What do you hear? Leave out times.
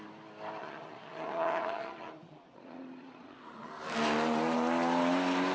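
2015 Porsche Cayman GTS's 3.4-litre flat-six engine at high revs on track, its pitch dipping and climbing as the car lifts and accelerates.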